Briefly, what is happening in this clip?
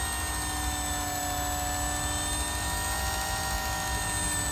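Kingtech K45TP model turbine turboprop engine running.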